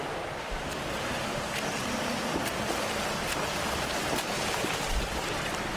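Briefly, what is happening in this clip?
Swimmers' strokes splashing and churning pool water: a steady wash of splashing, with a few sharper splashes here and there.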